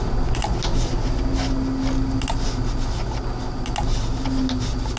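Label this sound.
computer keyboard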